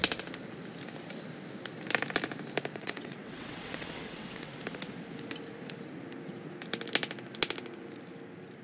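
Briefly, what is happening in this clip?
Wood fire crackling and popping over a low rushing noise.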